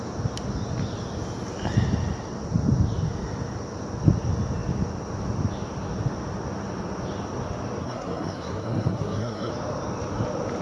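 Outdoor ambience with a steady faint high insect buzz, and a few soft low bumps in the first half.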